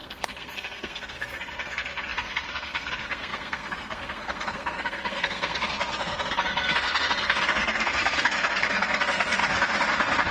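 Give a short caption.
Bulleid Battle of Britain class steam locomotive 34067 Tangmere approaching with its train.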